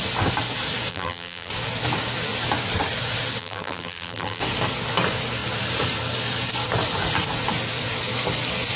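Chopped vegetables and sausage sizzling steadily in a stainless steel sauté pan. A wooden spatula stirs them, scraping and tapping against the pan with irregular clicks.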